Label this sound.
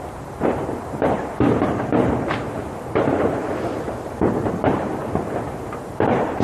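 fireworks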